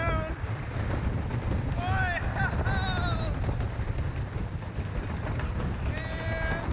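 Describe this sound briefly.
Timberhawk wooden roller coaster train running over its wooden track with a steady low rumble, while riders whoop and scream again and again in short rising and falling cries.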